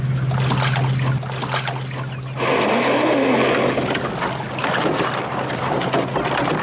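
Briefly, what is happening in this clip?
Water splashing and lapping against the hull of a small plywood sailing skiff, with wind on the microphone and scattered knocks and clicks from gear aboard.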